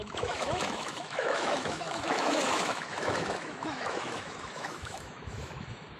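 People wading through shallow sea water, legs swishing and splashing with each step, with faint voices in the background.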